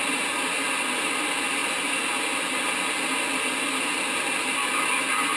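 Steady static and interference hiss from the speaker of a Hallicrafters S-108 tube shortwave receiver as it is tuned slowly across the 40-meter band. Faint wavering tones come through near the end.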